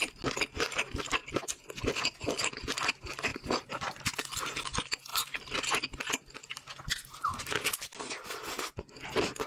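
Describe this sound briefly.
Close-miked eating sounds: crunching, biting and wet chewing of spicy sauced seafood such as crab, shrimp and octopus, in a dense run of clicks and crackles.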